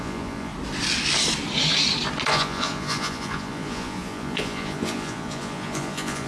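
Small items handled on a wooden desk: two short rustling slides, then a single sharp tap about two seconds in, followed by a few faint light clicks.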